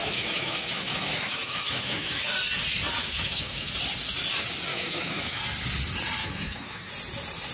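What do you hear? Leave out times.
Pressure-washer jet spraying water against a car's underbody, a steady loud hiss with uneven spatter as the water strikes the metal.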